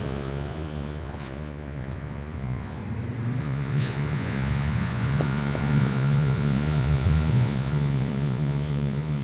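Steady low rumble of outdoor urban background noise, growing louder through the middle and easing near the end.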